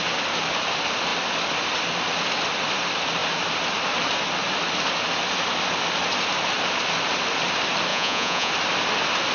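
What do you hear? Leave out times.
Steady rain falling on a waterlogged yard, tree leaves and corrugated tin roofs.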